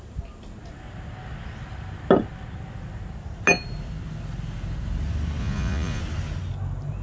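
Two sharp knocks about a second and a half apart, the second with a brief metallic ring, as a steel Hults Bruk hatchet head is set down on a rosewood blank lying on a wooden log.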